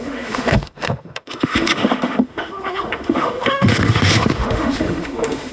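Teenagers' voices and laughter in the background, broken by several sharp knocks and rubbing on the phone's microphone as it is handled, loudest about three and a half seconds in.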